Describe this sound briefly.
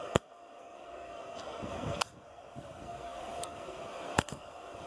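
Electric arc welding on steel.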